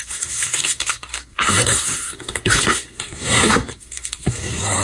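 Thick scrapbook paper being folded and creased, hands and a bone folder rubbing along the fold in several short scraping rustles.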